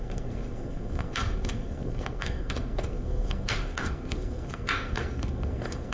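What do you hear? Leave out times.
A deck of tarot cards shuffled by hand: soft, irregularly spaced snaps and taps of the cards, a dozen or so.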